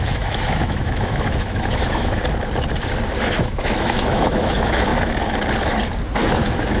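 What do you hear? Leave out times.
Mountain bike rolling fast downhill on a loose, rocky dirt trail: steady wind rush on the camera microphone over the rumble of the tyres, with frequent clatters and knocks from the bike over rocks.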